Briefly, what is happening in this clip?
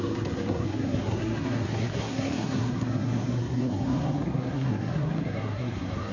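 A long column of motorcycles, mostly cruisers, riding past in a continuous stream, their engines running together in a loud, steady drone. The pitch of individual bikes rises and falls as they pass.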